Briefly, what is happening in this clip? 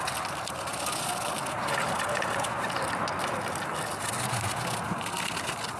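Stiff hand brush scrubbing gummed-up deposits out of the ports of a 1997 Mustang SVT Cobra's IMRC runner plate: a steady scratchy scrubbing with scattered small clicks and taps against the metal.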